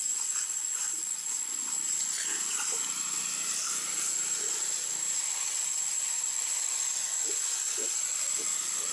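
Forest insects droning with one steady high note over a hiss of ambience. A few short rustles and twig snaps come through, most of them about two to four seconds in, as macaques climb through the branches.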